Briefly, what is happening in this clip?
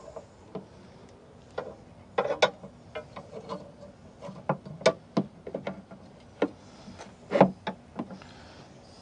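Irregular clicks and light knocks as the folding tailgate table's frame is handled and fitted against the inner panel of a Ford Bronco's rear swing gate.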